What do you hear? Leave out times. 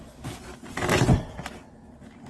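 Rustling and small knocks of a box being handled on a desk.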